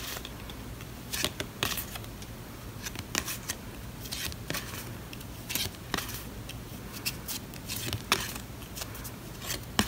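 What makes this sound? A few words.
playing cards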